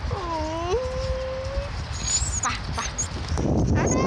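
A puppy whines once: one long note that dips, rises and then holds steady for almost a second, over a low rumble.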